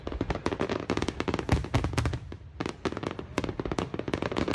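A dense barrage of aerial firework shells bursting: a rapid, unbroken string of sharp reports, many a second, with deeper booms about two seconds in.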